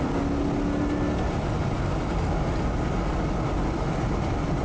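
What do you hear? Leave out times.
Cab noise of a 2005 Chevy 2500 HD pickup driven at highway speed on a hard pull: a steady engine and road drone.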